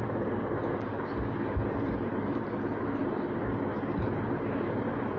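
A steady rushing background noise, with a few soft low thumps.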